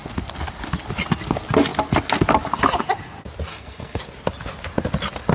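Hoofbeats of a ridden horse trotting on a grass-and-dirt paddock: a run of uneven knocks and thuds, loudest and thickest about two seconds in.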